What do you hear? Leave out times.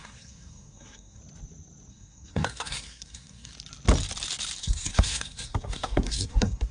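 A hooked spotted bass splashing and thrashing at the surface beside a boat as it is reeled in and landed.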